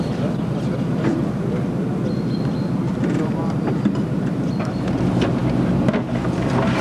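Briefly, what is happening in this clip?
Diesel engine of a tracked armoured vehicle running steadily at idle, a continuous low rumble.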